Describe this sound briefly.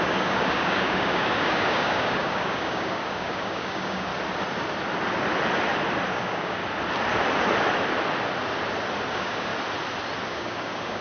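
Gulf surf breaking on the beach.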